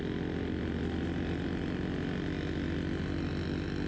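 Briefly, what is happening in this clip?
Vintage scooter engines running while the group rides along a road, the engine note rising and falling a little, with wind hiss.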